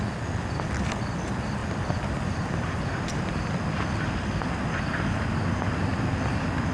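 Crickets chirping in short, high, irregularly repeating chirps over a steady low rumble, with a few faint clicks.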